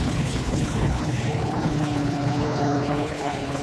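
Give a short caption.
Six-cylinder jalopy race cars running on a dirt oval track, engines under load.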